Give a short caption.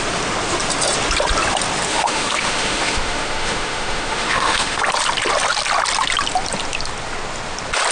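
Water trickling and sloshing, with scattered clicks and knocks that come and go in stretches.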